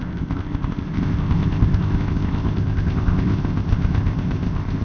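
Outboard motor of an inflatable fishing boat running steadily while trolling. The sound swells up over the first second.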